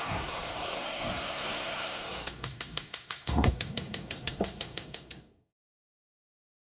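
Kitchen faucet running water into a steel pot of eggs, then a gas range's spark igniter clicking rapidly, about seven clicks a second, as the burner lights under the pot, with a single thump about three and a half seconds in. The clicking cuts off suddenly.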